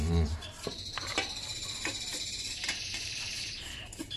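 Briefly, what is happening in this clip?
Hand scrubbing and scraping thinner-softened paint off an aluminium motorcycle engine case cover, a run of small scratches and light metal clinks.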